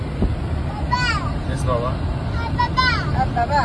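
Road and engine noise inside the cabin of a moving car: a steady low rumble, with a voice over it a few times.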